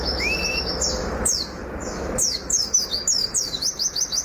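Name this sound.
white-eye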